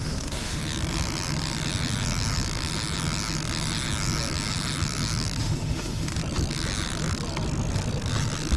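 Boat engine running steadily, a low hum under a constant hiss of wind and water, with one brief knock near the end.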